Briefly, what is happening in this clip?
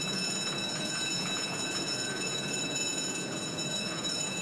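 Miniature ride-on steam railway train running along the track, its wheels rumbling on the rails.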